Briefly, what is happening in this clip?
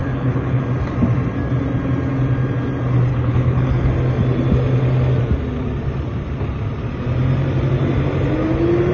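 Diesel engine of a JCB 526 telehandler running steadily as the machine drives slowly past.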